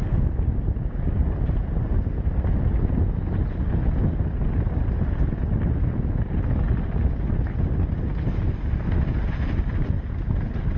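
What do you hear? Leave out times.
Heavy wind buffeting on an action camera's microphone over the rumble of a Specialized Enduro mountain bike's tyres rolling fast over gravel and rock.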